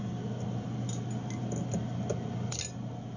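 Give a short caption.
Steady mechanical hum with a faint fixed whine, under the light clicks of fly-tying tools as a hackle feather is wound onto a streamer hook.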